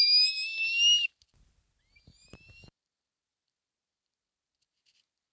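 A loud, high-pitched whistling squeal, rising slightly and lasting about a second and a half, followed about a second later by two short, fainter squeaks.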